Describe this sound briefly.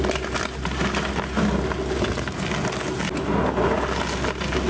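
Hands crushing and crumbling blocks of gym chalk, dyed and plain, in the palms: a dense, continuous crunching and crackling of the chalk breaking apart.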